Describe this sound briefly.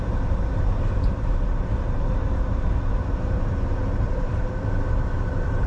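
Volvo semi truck driving at a steady speed: a constant low engine and road rumble with a steady drivetrain hum.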